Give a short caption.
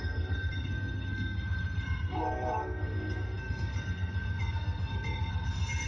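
Amtrak GE Genesis diesel locomotive sounding its horn as it passes through a grade crossing, with a crossing bell ringing.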